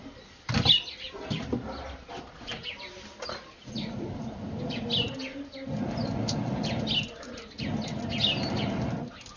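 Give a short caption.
Wooden sticks knocking as a wood fire is laid, with birds chirping now and then.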